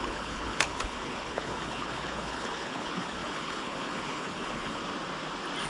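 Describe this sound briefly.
Shallow river running over rocks and riffles: a steady rush of water.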